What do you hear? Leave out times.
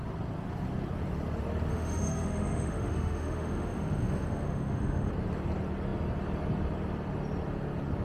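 Riding on a motorcycle taxi.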